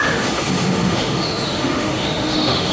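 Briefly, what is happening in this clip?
Small birds chirping in the background: short high notes, some falling in pitch, over steady background noise.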